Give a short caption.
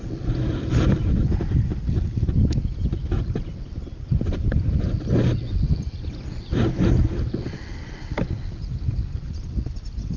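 Wind buffeting the action-camera microphone.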